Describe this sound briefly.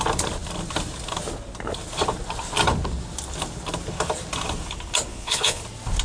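Scattered clicks, knocks and clothing rustle as a man settles into a light aircraft's cockpit and handles its controls, with the engine not running.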